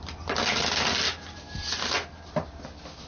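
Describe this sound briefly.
Tarot deck being shuffled by hand.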